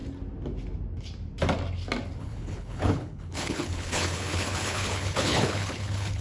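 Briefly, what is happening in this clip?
Plastic packaging crinkling as it is pulled out of a cardboard box, with the box's flaps rustling. After a couple of short rustles.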